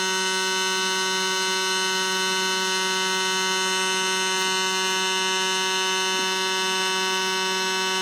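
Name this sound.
electric hum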